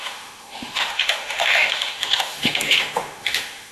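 Computer keyboard typing: a faint run of irregular keystrokes starting about a second in.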